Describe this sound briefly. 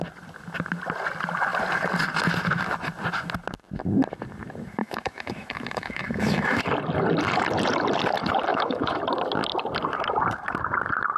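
Muffled pool water gurgling and sloshing against a waterproof camera at and below the surface, with many small clicks and knocks.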